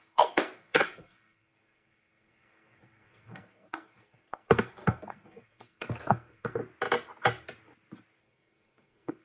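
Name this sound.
measuring cup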